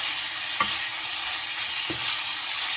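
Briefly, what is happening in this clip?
Pork frying in chili-curry paste in a nonstick pan, a steady sizzle, with wooden spatulas scraping and knocking against the pan as it is stirred now and then.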